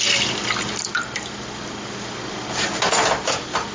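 Milk poured from a glass measuring cup into a saucepan, a splashing stream that trails off into drips in the first half second, followed by a few light clicks. About three seconds in comes a brief, louder clatter, as the glass measuring cups are handled.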